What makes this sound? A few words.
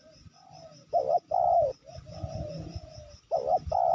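dove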